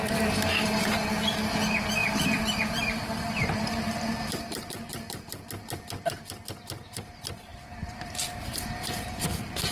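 Knife chopping on a cutting board: a quick, even run of sharp taps, about seven a second, starting about four seconds in, then a few scattered taps near the end.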